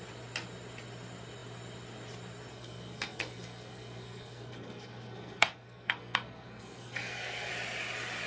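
A steady low hum from the rolled-ice-cream cold plate machine. Over it come a few sharp clicks of tongs against the paper cup and plate, the loudest about halfway through. Then, near the end, a hiss of just under two seconds from whipped cream sprayed out of an aerosol can.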